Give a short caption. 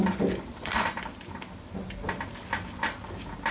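Metal spoon clinking and scraping against a ceramic plate and bowl while butter is spread over freshly cooked gözleme, in scattered knocks.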